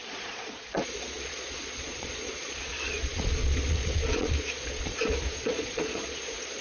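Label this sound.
knocks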